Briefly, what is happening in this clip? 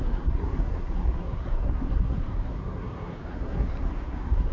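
Low rumble of city street ambience, swelling and easing a couple of times, with no distinct events standing out.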